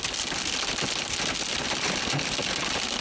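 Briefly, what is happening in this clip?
Hail and heavy rain pelting a grassy field, a loud, dense patter of hard strikes.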